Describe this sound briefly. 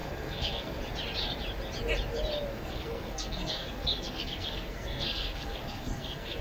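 Small birds chirping and twittering in many short, quick calls throughout, with a few lower chirps now and then, over a faint low rumble of outdoor background noise.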